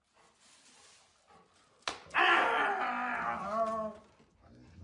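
A sharp slap about two seconds in, then a man's drawn-out wailing, as if crying, for about two seconds.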